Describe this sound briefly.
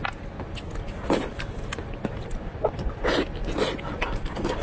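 A person eating braised sheep head meat close to a clip-on microphone: irregular wet chewing, lip smacks and sucking at meat and bones, with a few longer slurps, and the rustle of plastic gloves as the meat is torn apart.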